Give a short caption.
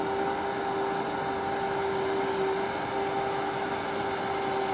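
Steady machinery hum with a constant mid-pitched tone from an oil products tanker under way close by, growing slightly louder as it passes.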